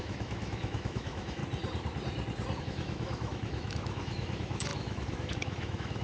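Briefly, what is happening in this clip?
An engine running steadily out of sight, a low even rumble.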